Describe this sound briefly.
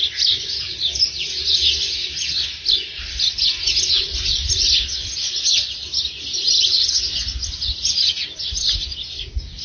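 Many small songbirds chirping busily, with short high chirps overlapping one another.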